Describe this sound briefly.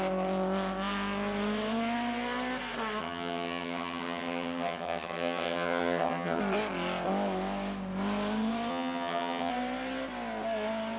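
Race car engines revving hard up a hillclimb road as the cars pass one after another, the pitch climbing and dropping back several times as they change gear.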